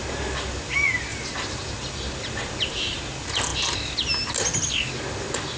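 Birds chirping: short notes that rise and fall, scattered through, busier in the second half, with a couple of sharp clicks near the end.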